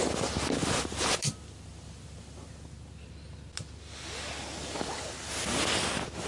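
Split kindling sticks knocking and clattering as they are stacked into a small wood stove, then a single click of a lighter about three and a half seconds in, followed by soft rustling.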